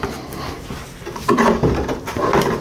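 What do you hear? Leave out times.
Handling noises from a model airplane fuselage being turned over and handled above a cardboard box.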